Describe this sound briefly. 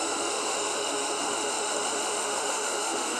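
Recorded truck engine idling, played steadily from the sound module of a radio-controlled Ural 4320 scale truck. It comes through the model's small speaker, so it has little deep bass.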